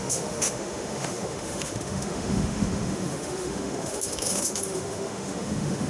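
Small metal bell on a cat teaser toy jingling in short bursts as a cat bats and tugs at it, with a few single jingles early and a longer flurry of jingling about four seconds in.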